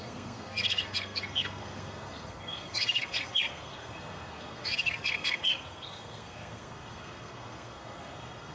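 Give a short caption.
Aseel chicks peeping: short high peeps, each falling in pitch, repeated irregularly with a few louder ones.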